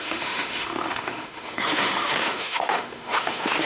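A small white cardboard box being handled and opened by hand: cardboard rubbing and sliding against cardboard in short scrapes, with a few light taps and clicks near the end.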